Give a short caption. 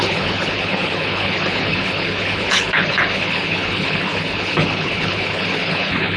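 Mustard seeds sizzling in hot oil in a kadhai, with a few sharp pops as the seeds splutter.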